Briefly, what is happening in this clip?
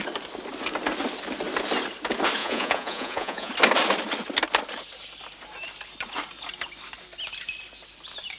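Outdoor forest ambience.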